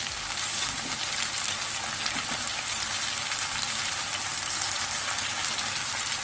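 Onion pakoras in gram-flour batter deep-frying in hot oil in a saucepan: a steady crackling sizzle.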